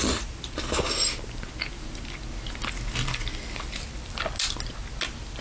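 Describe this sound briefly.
Close-up mouth sounds of chewing a piece of fufu dipped in peanut chicken soup: wet chewing with a few sharp smacks and clicks.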